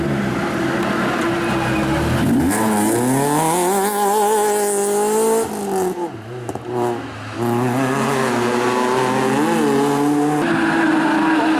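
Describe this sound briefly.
Competition car engine revving hard, its pitch repeatedly climbing and dropping away, with tyre squeal and skidding.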